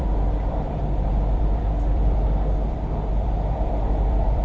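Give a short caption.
Cabin noise aboard an MTR Island Line Q-Train running between stations: a steady low rumble of wheels on rail and running gear in the underground tunnel.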